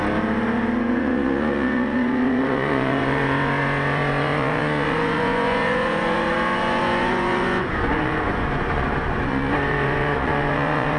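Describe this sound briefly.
Porsche 911 RSR's air-cooled flat-six racing engine heard from inside the car, pulling hard with its note climbing steadily.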